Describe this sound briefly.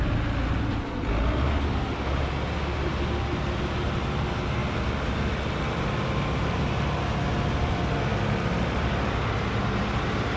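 Sonalika DI 750 tractor's diesel engine running under load, pulling a trolley heaped full of soil.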